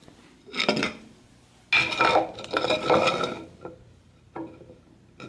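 A wooden spacer strip being handled against concrete cinder blocks, knocking and scraping as it is slid into a gap between them. There is a short bout about half a second in, a longer, louder one around the middle and a couple of light knocks near the end.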